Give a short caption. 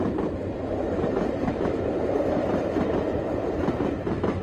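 Two Class 67 diesel locomotives, one at each end of a rake of coaches, pass at speed.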